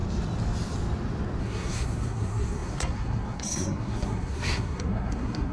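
A few light clicks and ticks from a spinning reel and rod being handled while a small jig is let down, over a steady low rumble.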